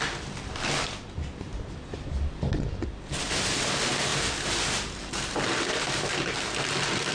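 A plastic shopping bag and plastic food packaging rustling and crinkling as groceries are handled and lifted out, coming in irregular spells, with one sharp click about two and a half seconds in.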